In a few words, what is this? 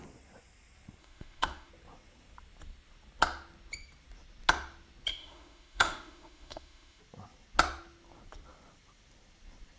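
water pump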